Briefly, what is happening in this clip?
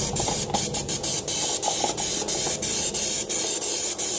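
Aerosol spray can of textured coating hissing steadily as it is sprayed.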